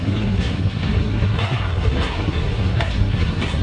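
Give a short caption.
Norfolk Southern freight train of covered hoppers and a loaded gondola rolling past with a steady, loud rumble, wheels clicking over rail joints and giving a few brief squeals.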